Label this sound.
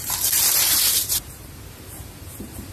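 plastic film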